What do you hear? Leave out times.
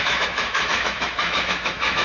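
Steam train running, a dense rhythmic rattle and clack of wheels on the rails.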